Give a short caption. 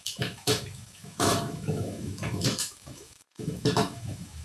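A plastic K'nex toy car being handled and rolled on a wooden tabletop: clicks and knocks of plastic parts and wheels against the wood, with a low rumble as the wheels roll.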